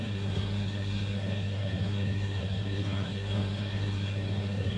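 Steady low electrical hum with an even hiss, unchanging throughout.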